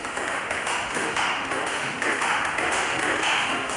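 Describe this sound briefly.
Celluloid-type table tennis ball clicking off rubber-faced paddles and bouncing on the table in a fast, continuous rally, a quick, even run of clicks.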